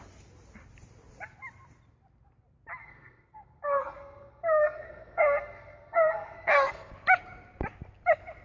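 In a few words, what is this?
dog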